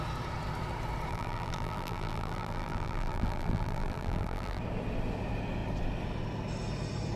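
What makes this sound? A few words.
engine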